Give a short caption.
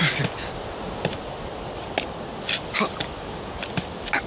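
Scattered soft clicks and scuffs of a sheep's hooves shifting on rock, a dozen or so at uneven intervals, a couple with a dull low thud, over a faint steady background.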